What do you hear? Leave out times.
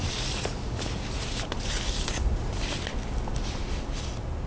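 Paper envelopes rustling faintly as they are shuffled and handled, with a few soft ticks.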